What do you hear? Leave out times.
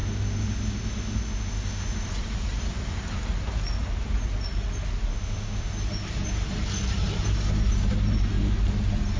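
Classic cars driving past one after another, their engines running and tyres rolling, as a steady low rumble that swells as each car goes by.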